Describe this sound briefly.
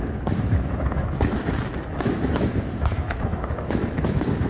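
Fireworks display.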